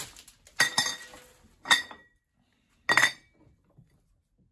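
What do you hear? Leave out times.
Hand work on aluminium cream charger flasks in a bench vise.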